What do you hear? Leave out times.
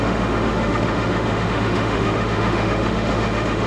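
Woodland Mills WG24 PTO stump grinder at work, its 24-inch cutter flywheel driven at 540 rpm from the tractor's PTO, chewing into a stump and throwing chips and dust. The tractor engine runs steadily under load beneath the grinding.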